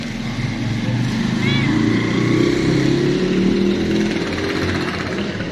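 A passing motor vehicle's engine drones, growing louder to a peak in the middle and easing off near the end. One short cat meow comes about one and a half seconds in.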